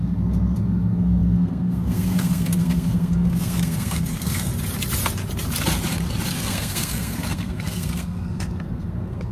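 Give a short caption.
Low steady hum of a car engine idling. Over it come stretches of plastic rustling and handling noise, first as a shrink-wrapped case of bottled water is pushed onto the car seat.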